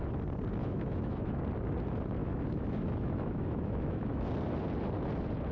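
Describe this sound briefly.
Steady wind buffeting on the microphone, a continuous low rumbling rush.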